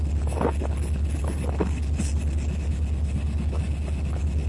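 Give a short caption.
EMD SD24 diesel locomotive heard from inside its cab, its 16-cylinder turbocharged EMD 567 two-stroke engine running with a steady low drone.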